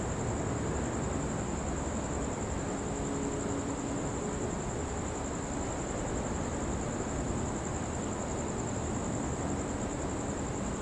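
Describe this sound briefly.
Steady outdoor ambience under a thunderstorm: a constant low rumble of wind and distant city noise, with a thin, high, unbroken whine over it. No thunderclap is heard.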